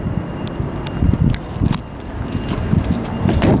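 Footsteps on a tarmac car park and the knocks and rustle of a handheld camera being moved, over a steady background noise.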